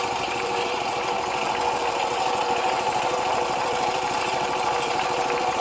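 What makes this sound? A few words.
air compressor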